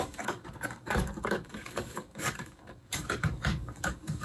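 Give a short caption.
Thin plastic food packaging being handled and opened.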